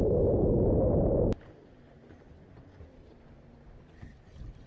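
Wind buffeting the microphone on an open boat out on the lake, which cuts off abruptly about one and a half seconds in. After that, only faint water noise and a faint low hum.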